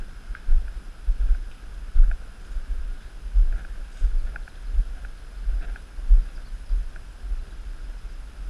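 Uneven low rumble and thumps from a camera carried at a walk, with faint crunching steps on a gravel campsite pad.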